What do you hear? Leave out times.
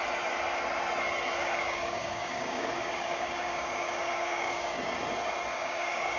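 Handheld hair dryer blowing steadily, a constant rush of air with a steady hum beneath it, as it pushes wet acrylic paint across a wooden board in a Dutch pour.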